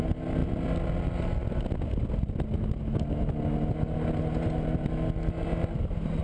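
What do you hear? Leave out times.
Caterham Seven's 1.6-litre four-cylinder engine at full track speed.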